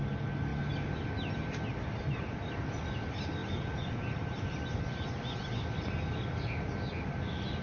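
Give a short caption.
Steady outdoor background hum with a constant high whine throughout, and faint scattered chirps or clicks over it.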